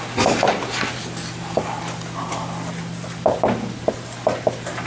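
Dry-erase marker writing on a whiteboard: a series of short, irregular taps and squeaks from the pen strokes, over a steady low hum.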